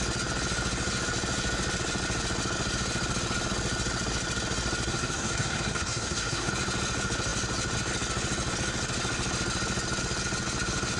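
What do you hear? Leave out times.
A small boat's engine running steadily and loudly, with a steady high whine over it.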